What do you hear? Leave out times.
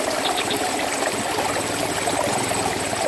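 Small stream water running and trickling steadily.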